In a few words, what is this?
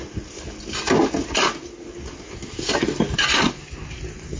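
knocks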